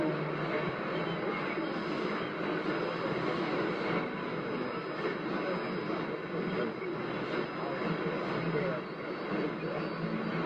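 A shortwave AM broadcast, Rádio Nacional da Amazônia on 6180 kHz, playing through a Toshiba RP-2000F receiver's speaker. It is a steady hiss of static and band noise with faint programme audio, a voice, underneath, and the loudness dips slightly now and then.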